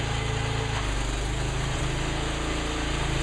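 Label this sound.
tractor engine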